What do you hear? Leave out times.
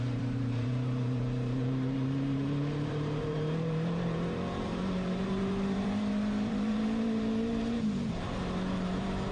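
Renault 5 Turbo 2's mid-mounted turbocharged four-cylinder engine at racing revs, heard from inside the cabin.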